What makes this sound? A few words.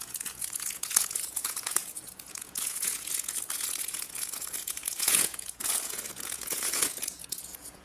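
plastic packaging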